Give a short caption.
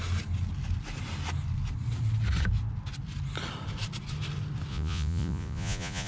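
A cloth rag wiping and rubbing over the DSG gearbox's filter housing.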